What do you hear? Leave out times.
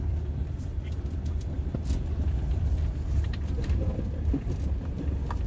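A car driving along a wet road, heard as a steady low rumble of engine and road noise with scattered light ticks.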